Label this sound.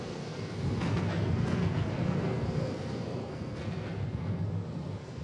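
engine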